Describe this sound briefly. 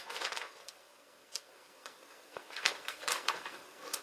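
Clear plastic Ziploc bag crinkling as it is handled and opened, in short crisp rustles.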